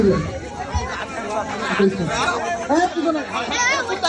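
Several men's voices talking at once in a walking crowd, overlapping chatter without a pause.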